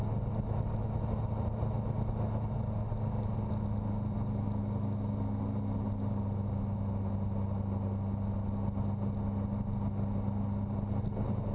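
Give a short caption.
Engine of the camera vehicle running at a steady cruise of about 35 mph: a steady low hum whose pitch shifts slightly a few times, over an even rush of road and wind noise.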